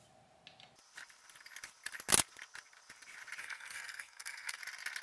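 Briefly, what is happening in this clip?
Scattered clicks, taps and knocks of objects being handled.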